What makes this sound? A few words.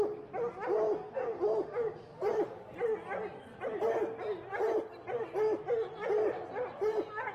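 dog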